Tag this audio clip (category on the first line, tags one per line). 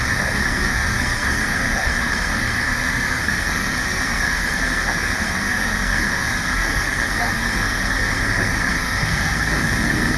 Soundscapes > Nature
field-recording
Dendrophone
sound-installation
phenological-recording
soundscape
data-to-sound
raspberry-pi
modified-soundscape
natural-soundscape
nature
artistic-intervention
alice-holt-forest
weather-data